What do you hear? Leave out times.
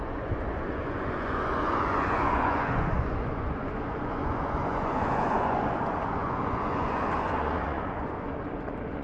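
Egret X electric scooter riding over gravel: a steady rush of tyre and riding noise, broken by short rattles and knocks.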